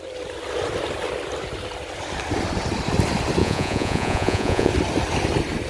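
Wind buffeting the microphone, stronger from about two and a half seconds in, over small waves lapping on a sandy shore, with a faint steady hum from a motorboat out at sea.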